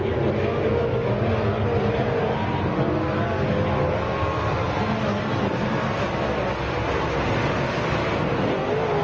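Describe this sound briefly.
A pack of dirt-track modified stock cars racing, their V8 engines running hard with engine notes rising and falling as the cars pass.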